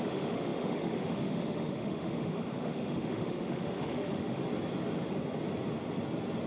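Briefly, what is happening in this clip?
Steady cabin noise inside a jet airliner taxiing: an even engine hum and rumble.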